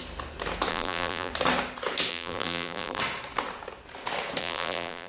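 Plastic snack bag being slit open with a pocket-knife blade and handled: an irregular run of sharp crinkles and crackles.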